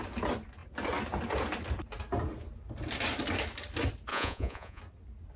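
Rummaging in a cabinet shelf: light knocks and rustling of packaged toiletries being moved and taken down, busiest a little past the middle.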